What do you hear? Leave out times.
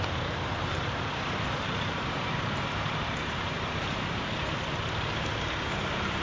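Peterbilt 579 day cab's Paccar MX-13 diesel engine idling steadily, a low even drone.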